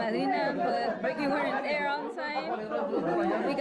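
Many people talking at once: overlapping conversation of a crowd of voices, with a woman's voice close by.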